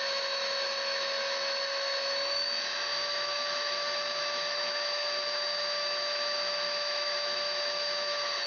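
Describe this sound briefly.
Katsu trim router's electric motor running without cutting, stepped up through its speed settings: its whine jumps higher in pitch several times with little change in loudness.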